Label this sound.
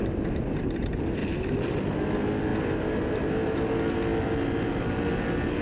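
truck engine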